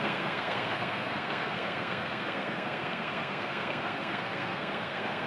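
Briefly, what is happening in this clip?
Fast, swollen mountain stream rushing over rocks.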